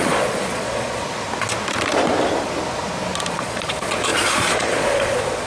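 Footsteps crunching and clicking over debris on the floor of a derelict building: a few sharp crackles about one and a half seconds in, then a denser run of them near the middle. Under them is the soft breathing of a respirator.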